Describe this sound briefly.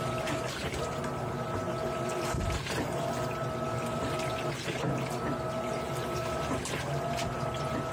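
Electrolux 17 kg top-load washing machine filling with water while agitating a full load: water pouring and swishing over a steady machine hum.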